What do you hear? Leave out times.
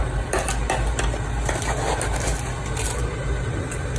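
Kitchen knife chopping chamnamul stalks on a wooden cutting board, a few slow single chops.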